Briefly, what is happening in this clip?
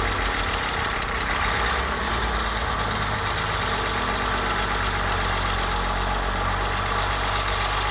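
Crawler bulldozer's diesel engine running steadily under load as the blade pushes wet soil.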